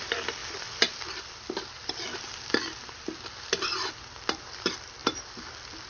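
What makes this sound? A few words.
frying food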